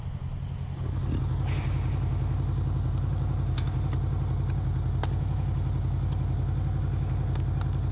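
A 2018 Honda VFR800F's V4 engine running steadily at a constant speed, a little louder from about half a second in, with a few light clicks over it.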